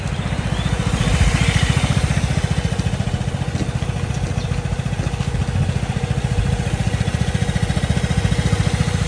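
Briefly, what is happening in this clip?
Vespa scooter engine running with a steady low rumble.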